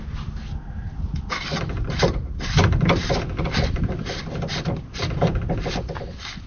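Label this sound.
handling noise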